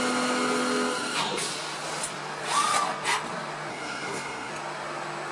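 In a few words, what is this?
CNC machine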